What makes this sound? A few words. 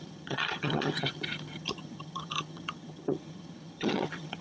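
wire handling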